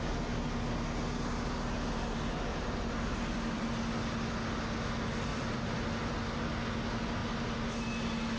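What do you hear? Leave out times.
Sawmill machinery running: a steady, loud mechanical din with a constant low hum underneath.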